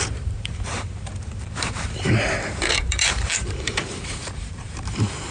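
Scattered scrapes and clicks of gloved hands working a fence wire against a wooden post.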